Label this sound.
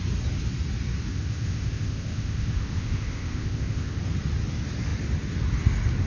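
wind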